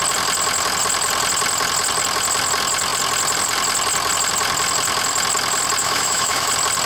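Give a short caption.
Ford 6.0 Powerstroke V8 turbo-diesel idling steadily.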